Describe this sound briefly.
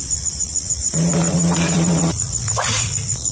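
Steady high-pitched chirring of insects, with a fast even pulse, under scattered faint clicks.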